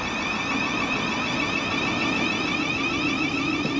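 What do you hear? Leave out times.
Thameslink Class 700 (Siemens Desiro City) electric multiple unit pulling away from the platform, its traction equipment giving a high electric whine that climbs in pitch as it accelerates.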